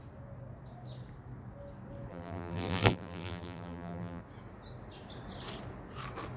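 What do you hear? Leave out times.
Citron tree leaves and twigs rustling and brushing against a handheld phone as it is pushed in among the foliage, over a steady low rumble.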